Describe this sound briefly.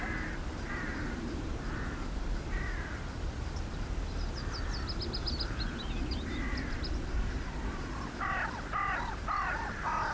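Wild birds calling: high, falling trills now and then and warbling phrases.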